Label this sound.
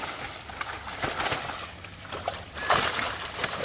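fish splashing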